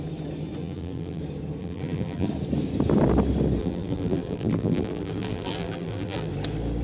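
Jeep engine running steadily, heard from inside the cab while it crawls an off-road course, with two louder, rough surges about two and a half and four and a half seconds in.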